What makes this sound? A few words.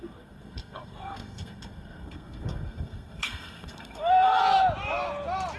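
baseball bat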